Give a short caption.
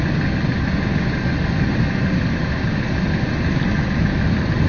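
Steady low rumble of roadside background noise with no distinct events.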